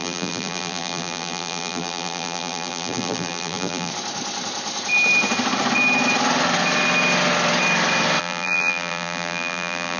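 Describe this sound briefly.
Machinery running with a steady hum.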